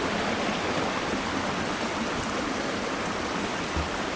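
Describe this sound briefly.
A shallow, rocky river rushing over stones, a steady hiss of running water that slowly fades.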